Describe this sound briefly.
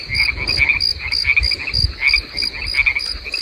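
Frogs calling steadily by the water, a fast run of short repeated notes that never lets up, with the low thuds of footsteps on a dirt bank underneath.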